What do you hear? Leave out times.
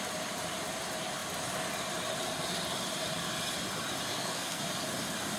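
Steam locomotives standing in a station, hissing steadily, with a steady mid-pitched note in the hiss.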